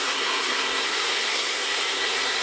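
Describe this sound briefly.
A die grinder running with its grinding stone held against the flat side of a running 14-inch bandsaw blade, a steady whine and hiss with a few faint held tones. The stone is grinding the side of the blade smooth to cut down its flutter.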